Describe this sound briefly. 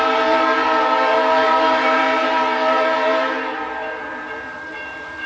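Locomotive horn sounding a chord in three long blasts.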